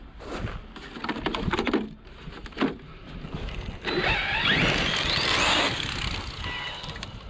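Loose gravel crunching under footsteps and handling, with a few sharp crunches early on and a longer, louder stretch of scraping gravel about halfway through.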